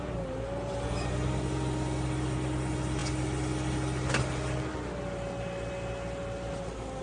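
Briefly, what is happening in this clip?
Diesel engine of a Merlo loader running and changing speed as it maneuvers a tree-shaker harvesting head.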